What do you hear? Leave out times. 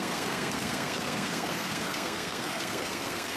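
Rain falling steadily and splashing onto wooden boards and grass, with sharp clicks of close drops hitting near the microphone. Low rumbles of thunder swell a few times.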